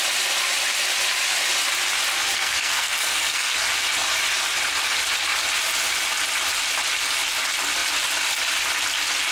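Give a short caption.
Whole fish frying in shallow oil in a pan, a steady even sizzle.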